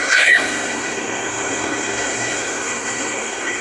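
A young child's two short, high-pitched squeals in quick succession at the start, each rising in pitch, followed by a steady rushing noise.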